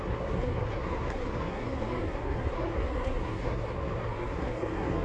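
Wind rushing over the microphone and tyre noise from a bicycle being ridden at speed: a loud, steady rush with a faint steady hum through it.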